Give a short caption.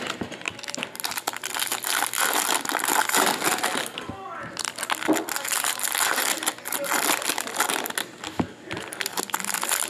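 Foil wrappers of trading-card packs crinkling as hands tear them open.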